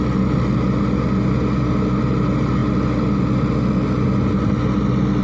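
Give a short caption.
Sany SY55C mini excavator's diesel engine running steadily while the boom and bucket work, the engine note holding an even pitch and level.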